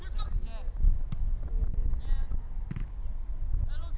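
Wind buffeting the camera microphone, a steady low rumble, with brief far-off shouts from players on the pitch.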